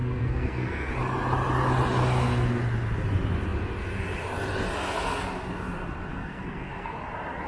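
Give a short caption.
City street traffic: several cars pass one after another, each a swell of tyre and engine noise that rises and fades.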